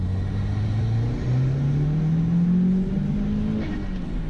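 Mitsubishi Lancer Evolution VIII's turbocharged four-cylinder engine accelerating, heard from inside the cabin, its note climbing steadily, then dropping briefly near the end as the throttle lifts for a gear change.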